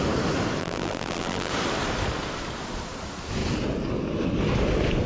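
Small waves breaking and surf washing up the sand around the feet, easing briefly about halfway through and then building again.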